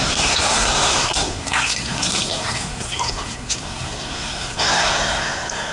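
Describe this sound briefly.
Water dripping and splashing in a bathtub as a person shifts about in soaked clothing: irregular drips and small splashes.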